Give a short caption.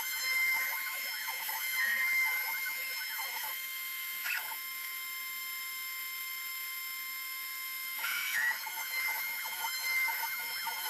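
DeWalt router on an X-Carve CNC machine running with a high whine as its bit carves a dish out of an East Indian rosewood slab, the pitch wavering with the cut.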